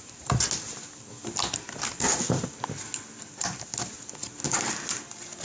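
Fluffy white slime being poked and squeezed by fingers, giving irregular soft clicks and pops, several close together at times, with a few sharper ones.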